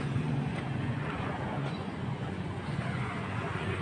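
Street traffic on a busy road: motorbike and scooter engines running and passing, making a steady low hum.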